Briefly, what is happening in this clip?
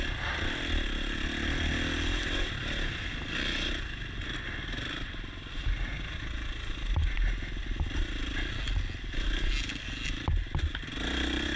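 Dirt bike engine running and revving up and down as it rides a rough trail, heard from on board, with rattling and scraping from the camera and bike over the bumps.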